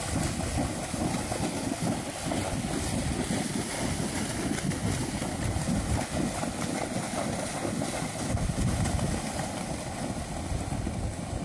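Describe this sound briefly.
Friesian horses splashing through shallow lake water, their hooves churning and spraying the water.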